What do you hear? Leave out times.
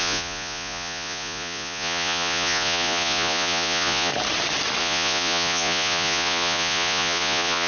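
Mini yeast doughnuts deep-frying in hot oil: a steady sizzle with scattered pops and crackles.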